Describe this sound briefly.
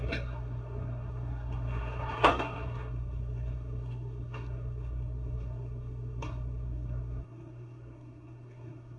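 Steady electrical hum from an over-the-range microwave and its vent fan.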